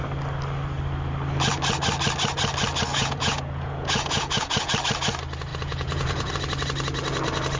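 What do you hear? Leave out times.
Airsoft guns firing on full auto in rapid bursts.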